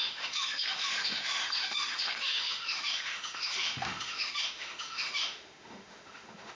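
Husky puppy whining in a rapid string of high-pitched squeaks and yelps for about six seconds, then falling quiet; a single low thump about three and a half seconds in.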